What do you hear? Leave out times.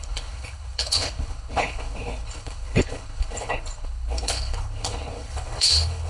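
Scattered light taps and clatter of a thin wooden stick and a small toy against a tiled floor.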